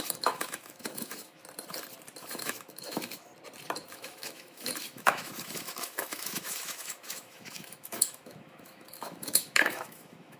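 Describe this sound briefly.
Irregular sharp metallic clicks and clinks, a few of them ringing briefly, as copper winding wire is cut and pulled out of an electric motor's stator with hand tools.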